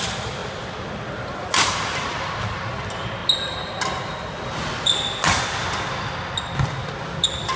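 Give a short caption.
Badminton rackets striking shuttlecocks in a smash-and-drop drill.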